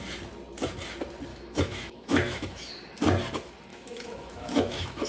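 Knife slicing through a rolled bundle of lettuce leaves on a wooden cutting board: a string of irregular crisp cuts, each ending in a tap of the blade on the board, about seven or eight in all.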